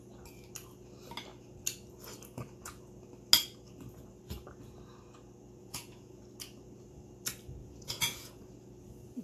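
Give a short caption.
Metal spoon and fork clinking and scraping against a ceramic plate during a meal of mussels and rice: a scatter of short sharp clinks.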